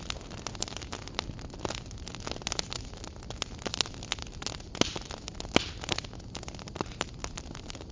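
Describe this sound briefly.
Burning firewood crackling.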